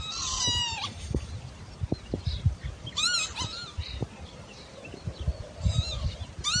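Northern lapwing calling: four separate slurred calls, each rising and falling in pitch, the first sliding down and the third faint. Faint low knocks fall between the calls.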